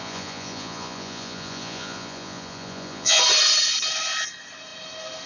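Breast bench circular saw running steadily, then cutting into timber a little past halfway: a sudden loud, high-pitched whine with several tones that lasts about a second and stops abruptly. Near the end the saw's whine builds again.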